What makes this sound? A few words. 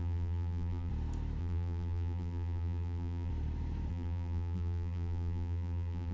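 UTV engine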